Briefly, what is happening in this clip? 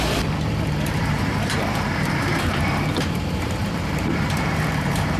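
An engine idling steadily, with a few clicks and knocks over it.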